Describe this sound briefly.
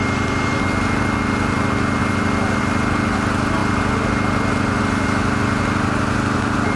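Steady drone of fire-service diesel engines running at the fire ground, with a faint steady whine above it.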